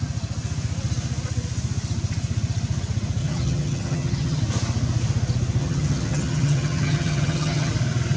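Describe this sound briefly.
A motor engine running steadily in the background, a low hum that grows slowly louder.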